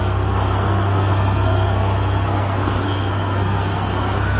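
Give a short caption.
Muddy landslide floodwater rushing across a road, over a steady low hum of idling vehicle engines.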